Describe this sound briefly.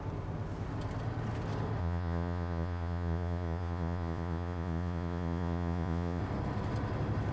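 Semi truck's diesel engine running steadily under way, heard from inside the cab as a constant low drone.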